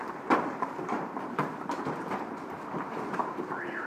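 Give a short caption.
Heavy hail pelting down without pause: a dense hiss of falling stones with frequent sharp cracks as hailstones strike the ground and parked cars.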